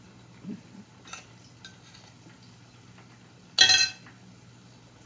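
Metal spoon clinking against a glass mixing bowl as mashed plantain dough is scooped out: a few light taps, then one sharp ringing clink about three and a half seconds in, over a faint steady hum.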